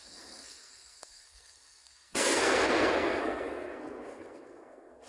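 TP2L firecracker going off about two seconds in: a sudden loud burst of crackling that fades away over about three seconds.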